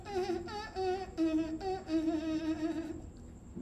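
A man humming a tune with a wavering pitch: a few short notes, then one longer held note, stopping about three seconds in.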